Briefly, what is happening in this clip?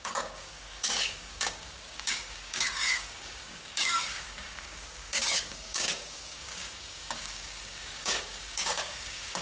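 Beef and okra sizzling steadily in a metal wok.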